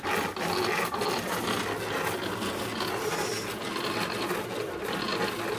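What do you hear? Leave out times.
Graphtec-made Silhouette Cameo cutting plotter at work, cutting a mask out of vinyl: the knife carriage runs across and the rollers feed the sheet, a steady busy motor whirr full of small rapid clicks.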